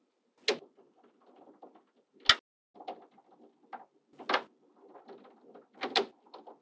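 Small neodymium magnetic balls snapping together and being set in place: sharp, irregular clicks about every half second to second, the loudest about two and a half seconds in, with softer clattering between them.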